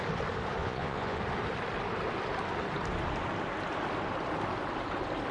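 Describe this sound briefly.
Shallow river water rushing and splashing over stones in a steady wash.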